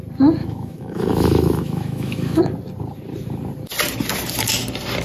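Domestic cat purring, with two short rising chirps, one near the start and one about halfway through. From about four seconds in there is rustling.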